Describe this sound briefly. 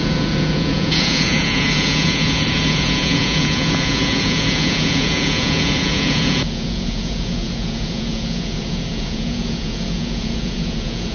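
Frecciarossa ETR500 high-speed train standing at the platform, its equipment running with a steady loud hum.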